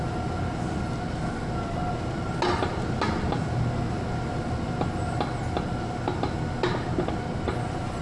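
Occasional light clinks and taps of kitchenware, about six in all, as egg wash is dabbed from a bowl onto puff pastry with a pastry brush, over a faint steady hum.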